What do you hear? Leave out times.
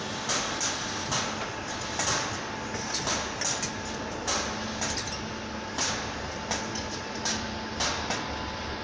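Car assembly plant floor.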